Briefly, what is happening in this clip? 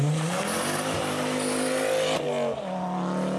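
Modified cars pulling away one after another. Their engines rev up in pitch and drop back between gear changes, over and over.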